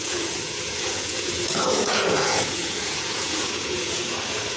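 Grated carrots and sugar sizzling steadily in a pot as their juices cook off, with a ladle stirring and scraping through them in a louder stretch about one and a half seconds in.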